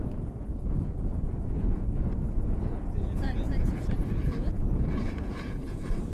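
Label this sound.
wind noise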